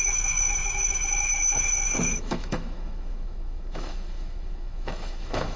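Alarm clock ringing with a steady high-pitched tone that cuts off about two seconds in. A few soft knocks follow.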